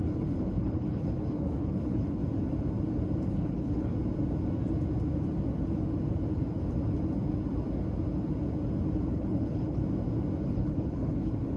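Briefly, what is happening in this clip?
Steady cabin noise inside a Boeing 737-700 airliner on approach: the low rumble of the CFM56-7B engines and the rush of air over the fuselage.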